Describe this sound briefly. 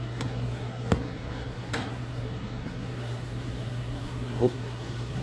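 Steady low machine hum of a commercial kitchen's ventilation and equipment.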